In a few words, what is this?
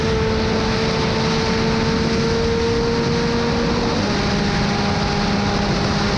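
motorcycle engine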